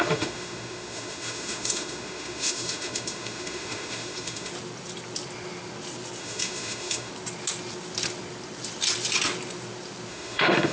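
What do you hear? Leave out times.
A knife and hands working a raw chicken on a plastic cutting board.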